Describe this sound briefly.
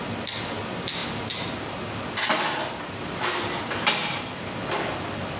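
Hammer striking a chisel to cut out the broken threaded stub of a valve left inside a wall water-pipe fitting. Sharp metal taps come at irregular intervals.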